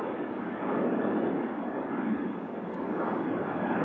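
Boeing 747-400 freighter's four jet engines at takeoff power: a loud, steady jet noise that dips slightly midway and swells again near the end.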